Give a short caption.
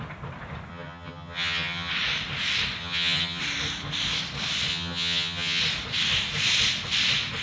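Northern Central Railway No. 17 'York', a 4-4-0 American-type steam locomotive, working a train of passenger cars, its exhaust chuffing in an even rhythm.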